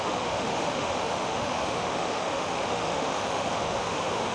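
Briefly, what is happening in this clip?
Smith River rapids: fast water rushing over rocks in a steady, loud whitewater rush.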